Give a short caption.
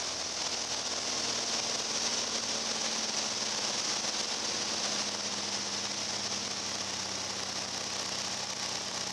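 Inside the cabin of a Piper Cherokee Arrow light aircraft on final approach and landing: the piston engine and propeller run at low power under a loud rush of air.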